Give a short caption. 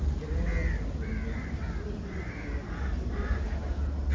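Birds calling repeatedly in short calls.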